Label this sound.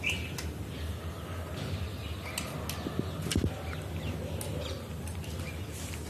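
grooming brush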